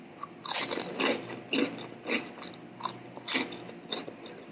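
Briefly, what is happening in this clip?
Close-miked crunchy chewing of a crisp snack.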